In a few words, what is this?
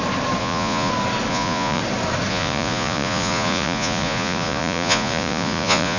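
cooking pot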